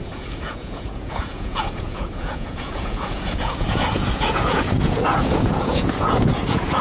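A dog panting hard in quick short breaths as it runs up through deep snow, the panting growing louder as it comes close, with its loudest moment near the end.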